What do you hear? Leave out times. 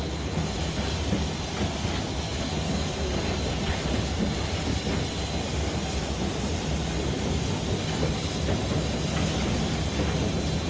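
Steady running noise heard inside the cab of Southern Railway 4501, a 2-8-2 Mikado steam locomotive under way: the din of running gear and wheels on rail, with steam hiss and a few faint clicks.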